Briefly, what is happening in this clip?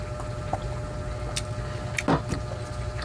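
Eating sounds: irregular sharp clicks and smacks from a wooden spoon scooping rice off a plastic tray and from chewing.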